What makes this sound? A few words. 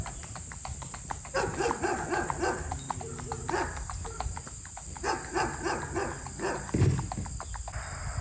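horse hooves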